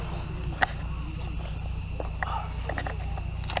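A steady low hum, like an idling engine, with faint voices in the background and a few soft clicks.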